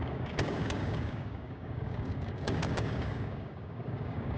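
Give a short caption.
Daytime fireworks display: a dense, continuous barrage of aerial shell bursts, bangs and crackling stars, starting suddenly just after a brief lull.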